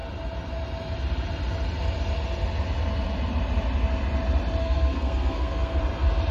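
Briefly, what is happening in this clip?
Jet airliner engines at takeoff power as the plane climbs away.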